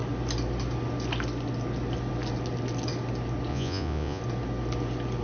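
A thick bean, corn and rice soup being stirred in a pot with a spatula: scattered soft wet pops and clicks over a steady low hum.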